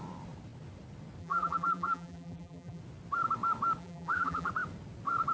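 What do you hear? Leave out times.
Female zebra dove (perkutut betina) calling.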